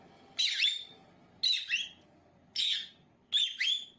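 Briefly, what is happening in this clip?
Caged lovebird calling.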